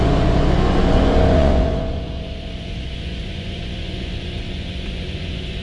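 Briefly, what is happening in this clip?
Motor vehicle engine running while driving, with a steady low rumble.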